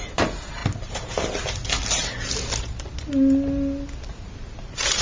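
Paper and plastic mailer packaging being handled and opened: irregular rustles and crinkles, becoming a dense, louder crinkling about four and a half seconds in.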